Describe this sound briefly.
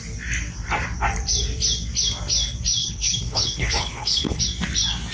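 A small bird calling faintly.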